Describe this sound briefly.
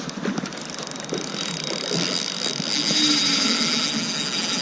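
Spinning reel being wound, its gears and drag ticking steadily as a hooked salmon is played on the line, over the rush of a shallow creek.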